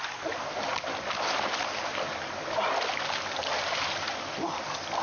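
Water splashing and sloshing as a person swims and thrashes through a stream pool, then hauls himself out onto a rock with his legs kicking the water, in a steady stream of irregular splashes.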